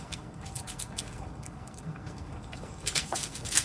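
Border collie puppies on a patio making light, irregular clicking and pattering sounds, in a cluster in the first second and a denser one near the end.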